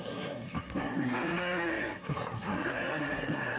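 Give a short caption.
A young leopard and a jackal fighting.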